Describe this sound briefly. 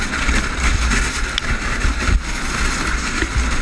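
A snowmobile running steadily ahead while the sled it tows slides over snow, with wind rumble on the microphone. About nine sharp knocks come through as the sled jolts over bumps.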